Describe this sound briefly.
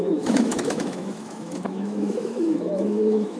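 Several white domestic pigeons cooing over and over, steadily throughout, with a few short bursts of wing flapping.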